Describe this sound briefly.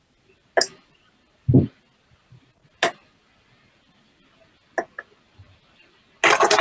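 Scattered small clicks and taps from fly-tying tools and materials being handled at the vise.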